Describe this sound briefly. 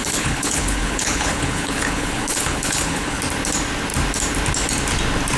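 Computer keyboard keys and mouse buttons clicking in quick, irregular taps as shortcuts and selections are made, over a low steady hum.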